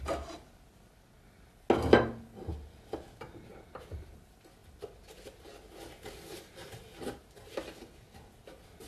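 Handling sounds from setting up a rust-removal bath in a plastic tub: a sharp knock about two seconds in as a wooden stick is laid across the tub's rim, then a run of small clicks and rubbing from gloved hands working a thin wire around the stick.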